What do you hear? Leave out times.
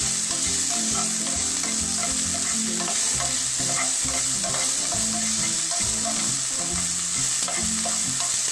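Diced onion sizzling in hot oil in a frying pan, stirred with a spatula that scrapes and taps against the pan; a steady hiss with scattered scrapes.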